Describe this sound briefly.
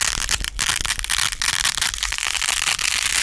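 Wide hook-and-loop (Velcro) strips being pulled apart again and again.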